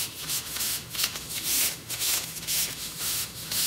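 Paper towel rubbing and dabbing over damp parchment (baking) paper, spreading walnut stain in quick, repeated scratchy strokes, about two or three a second.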